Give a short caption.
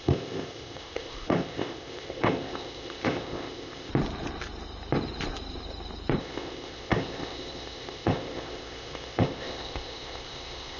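Fireworks display.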